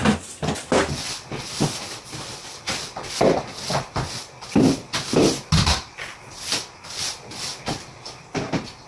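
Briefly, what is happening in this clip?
Broom sweeping a hardwood floor.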